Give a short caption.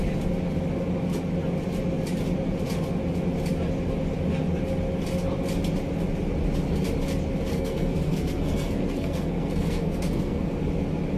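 Interior running noise of a Scania Citywide CN280UB city bus under way: a steady engine and drivetrain drone with a whine whose pitch shifts a few times as the bus changes speed, and scattered light clicks and rattles from the cabin.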